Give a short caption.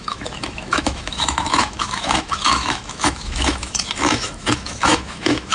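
Hard clear ice cubes being bitten and crunched between the teeth: a dense, irregular run of sharp cracks and crunches.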